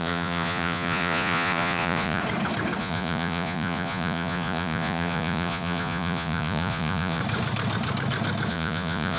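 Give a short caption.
Diesel Petter-type engine driving a construction material hoist, running steadily with a rapid knocking beat.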